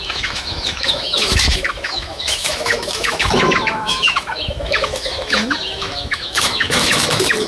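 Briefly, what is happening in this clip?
Small cage birds fluttering inside wire birdcages as the cages are lifted and carried.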